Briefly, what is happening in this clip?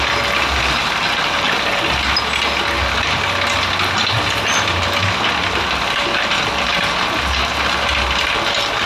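Electric-motor-driven bamboo slitting (irat) machine running with a steady hum, its flywheel turning. Irregular sharp clicks and rattles come as bamboo strips are fed through it and pulled out.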